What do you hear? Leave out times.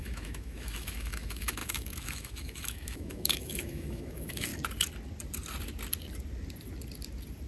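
Aluminium foil crinkling and rustling, with a knife clicking and scraping, as foil-baked potatoes are opened and cut. Scattered sharp clicks throughout.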